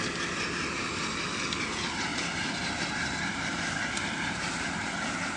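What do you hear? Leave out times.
IMT 577 DV tractor's diesel engine running under load as it pulls a SIP Tornado 80 trailed corn picker through standing corn. The picker's machinery runs with it. The result is a steady drone with a whine that rises and falls in pitch a few times.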